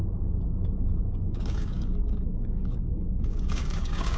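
Close-up chewing of fast food, with crunching in a few short bursts, the longest near the end, over a steady low hum.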